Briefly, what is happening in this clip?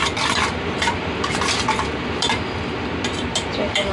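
Metal spoon clinking and scraping against a small stainless steel bowl while a marinade is stirred.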